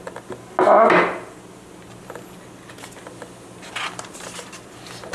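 Cardboard smartphone box of a Xiaomi Mi 8 being handled: the black inner box is slid out and its lid lifted, with faint rubbing and light taps of card on card and one brief louder sound about a second in.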